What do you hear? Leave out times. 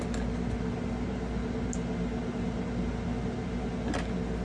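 A steady low background hum, with a few small, sharp metallic clicks scattered through it as spring-loaded alligator clips are opened and snapped onto small plastic model parts.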